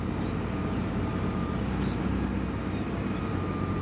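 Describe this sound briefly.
Hitachi Zaxis 320 excavator's diesel engine running steadily under load as it works soil.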